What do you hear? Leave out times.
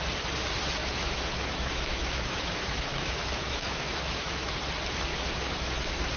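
Steady rain falling on trees and leaves: an even, unbroken hiss with a low rumble underneath.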